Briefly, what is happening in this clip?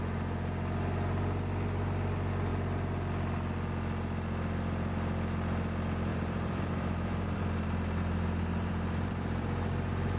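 Tractor engine running steadily at an even speed while its loader sets a heavy pine log onto the sawmill bed.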